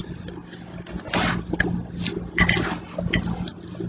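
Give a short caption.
Chewing and wet mouth sounds from a mouthful of broccoli, with short clicks of a fork against a plate.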